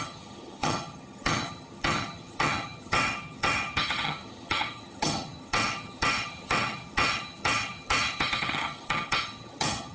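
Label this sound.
hammer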